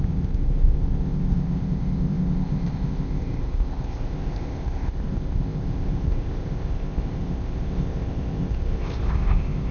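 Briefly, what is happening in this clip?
A BMW race car's engine, heard from inside the cabin, pulling hard under load with steady road and wind noise. The engine note climbs slowly through each gear and drops at the gear changes several times.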